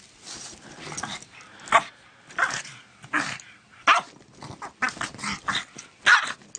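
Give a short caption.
Pug growling and giving short barks in excited play while mouthing a gloved hand, in many short, irregular bursts.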